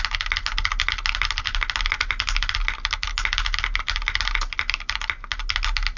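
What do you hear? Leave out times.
Continuous fast typing on a QK65 R1 mechanical keyboard with Alexandrite switches and Domikey Hush keycaps, first with its aluminum plate.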